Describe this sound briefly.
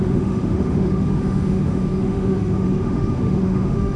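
Steady engine and airflow roar inside a jet airliner's cabin on descent with the flaps extended, carrying a steady engine hum.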